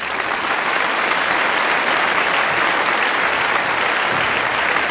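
Crowd applause, steady and full throughout.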